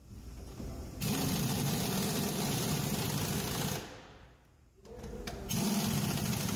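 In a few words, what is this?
impact wrench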